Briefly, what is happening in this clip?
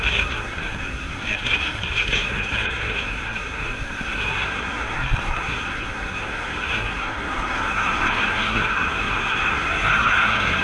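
Steady wind and road rush from riding a road bike, picked up by a camera mounted on the bike.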